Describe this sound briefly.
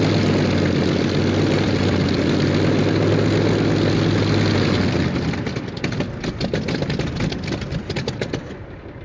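Supermarine Spitfire Mk.XVIIIe's Rolls-Royce Griffon V12 running steadily at low power as the fighter taxis, its five-blade propeller turning.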